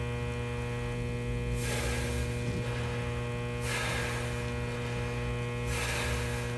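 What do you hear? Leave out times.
Steady electrical hum running throughout.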